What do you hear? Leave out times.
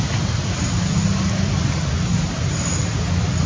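Steady low rumble under a constant hiss of outdoor background noise.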